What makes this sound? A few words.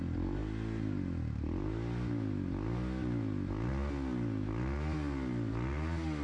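motorcycle exhaust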